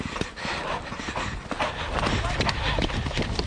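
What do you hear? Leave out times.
Horse's hooves clip-clopping steadily as it is ridden, with people talking in the background.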